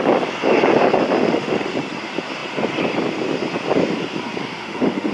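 Jet engines of an Airbus A320-232, its IAE V2500 turbofans, running at low power as the airliner taxis: a steady rushing noise that swells and eases, with a faint high whine over it.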